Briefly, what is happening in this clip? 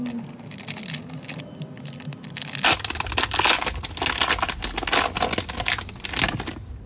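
Foil trading-card pack wrapper crinkling as it is handled.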